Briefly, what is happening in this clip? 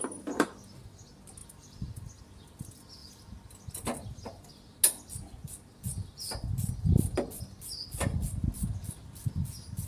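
Hand tools clicking and knocking against metal in the engine bay of a 2005 Toyota Yaris as the A/C compressor is being unbolted.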